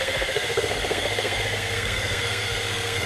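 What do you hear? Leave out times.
Cordless drill spinning a non-woven abrasive buffing pad against the miter saw's metal bed, which is wet with rust remover: a steady motor whine with the scrub of the pad.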